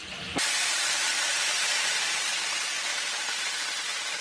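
Vinegar sizzling in the oil of a still very hot cast-iron grill pan. The loud hiss starts suddenly about half a second in and then holds steady, fading only slowly.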